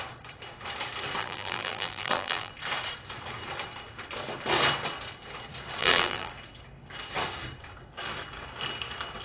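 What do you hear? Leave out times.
Plastic packaging of frozen dumplings crinkling and crackling as it is handled.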